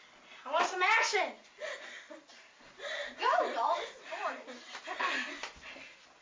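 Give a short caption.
Children laughing and exclaiming in bursts during rough-and-tumble play.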